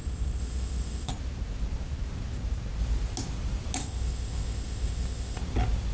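A handful of sharp computer-mouse clicks, about four, spaced unevenly over a faint steady background hiss.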